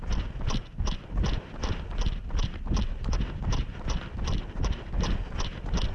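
A runner's footfalls in a steady running rhythm, about three strikes a second.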